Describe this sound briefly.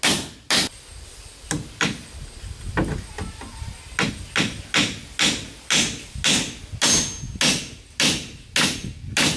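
Hatchet striking wooden boards on a roof frame.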